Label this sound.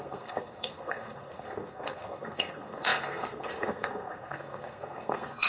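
kitchen utensils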